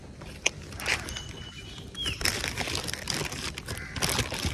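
A plastic carrier bag rustling and crinkling in a hand, in scattered clicks that grow denser near the end. A bird gives one short falling chirp about two seconds in.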